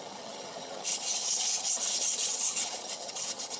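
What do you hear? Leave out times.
Salt rubbed between fingers and sprinkled into a glass food-processor bowl, a run of faint grainy ticks.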